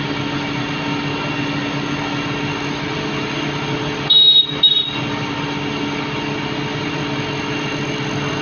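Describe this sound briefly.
An engine running steadily at a constant pitch, a low, even hum.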